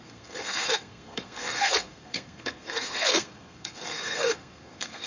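Flat hand file rasping across a lock cylinder, filing the tumblers that stick out flush with the key inserted. About five strokes, roughly one a second, several ending in a short falling squeal.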